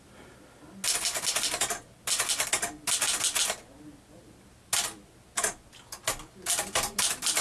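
1949 Moskva Model 2 manual typewriter being typed on: quick runs of key strikes, the typebars snapping against the platen, in bursts of under a second each, with a pause of about a second near the middle.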